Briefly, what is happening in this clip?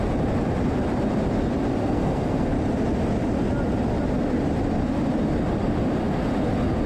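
Steady drone of a C-130J Super Hercules's turboprop engines and propellers mixed with rushing wind, heard from inside the cargo hold with the rear ramp open in flight.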